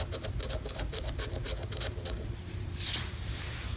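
Metal coin scratching the coating off a paper scratch-off lottery ticket: a quick run of short strokes, about four or five a second, for a little over two seconds, then one longer, louder swipe about three seconds in.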